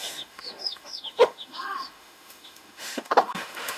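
Chickens in a coop: young chicks peeping in quick, short, high chirps through the first two seconds, with a lower hen cluck among them. A couple of sharp knocks come near the end.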